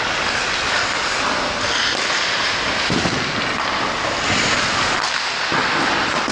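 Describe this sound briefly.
Ice hockey warmup shooting: irregular sharp cracks of sticks striking pucks and pucks hitting the goalie, boards and glass, over a steady scraping hiss of skates on the ice.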